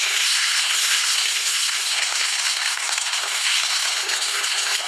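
Small battery-powered mini desk vacuum running steadily, a hiss over a faint steady motor hum, as it is pushed over a countertop sucking up crumbs. Faint crackles come in from about three seconds in.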